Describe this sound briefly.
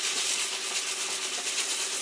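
LMS Black Five 44806 steam locomotive working, heard from an open carriage window just behind it: a fast run of exhaust beats over the rumble and clatter of the train.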